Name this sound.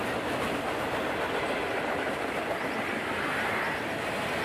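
freight train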